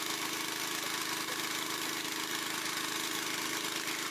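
Small engine of a crop-spraying rig, an Agria 1900 two-wheel tractor with a Honda motor pump, running steadily at a constant speed while the rig sprays.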